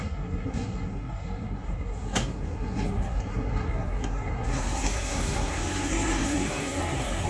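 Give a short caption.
CSX GP38-3 diesel locomotive rolling slowly past close by, its engine running steadily and growing louder as it draws level, with a few clicks and thin squealing tones from the wheels on the rails.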